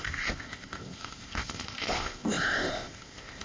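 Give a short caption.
Handling noises.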